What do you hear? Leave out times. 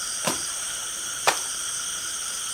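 Night-time insect chorus, a steady layered high-pitched drone with a faster pulsing chirp on top. Four sharp knocks cut through it.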